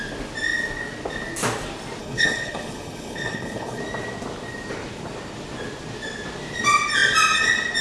wien iii. - wien-mitte s-bahn rolltreppe
wien-mitte s-bahn rolltreppe